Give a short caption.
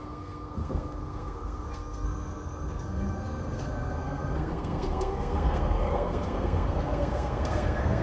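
Adtranz GT6N low-floor tram at a stop: a thump.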